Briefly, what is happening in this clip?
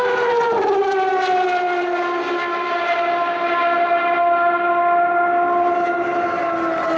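Open-wheel single-seater racing car engine at high revs, a clear, loud tone.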